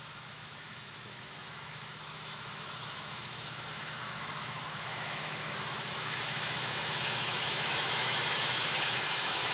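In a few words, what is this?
freight train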